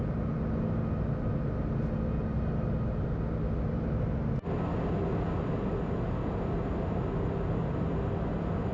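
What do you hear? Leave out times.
Airbus A319 cabin noise in flight, heard from a window seat: the steady roar of the engines and rushing air, with a low steady hum.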